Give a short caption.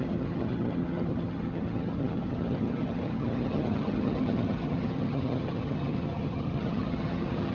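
BMW 320 race car's engine heard from inside the stripped cabin under hard acceleration, its pitch climbing and dropping back at each upshift.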